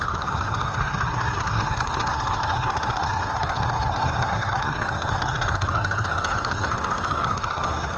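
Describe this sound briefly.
00 gauge model train running along its track: a steady mechanical whirr of the small electric motor and wheels on the rails, wavering slightly with speed, heard from the camera riding on the train.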